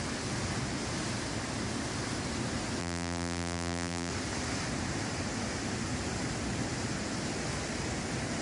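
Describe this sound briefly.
Waterfall in flood, its flow swollen by heavy rain: a steady rush of muddy water crashing over rocks.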